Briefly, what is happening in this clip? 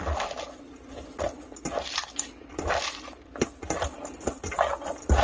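Hands tossing and squeezing finely shredded cabbage in a stainless steel bowl: irregular crisp rustling and crunching, with occasional light clicks.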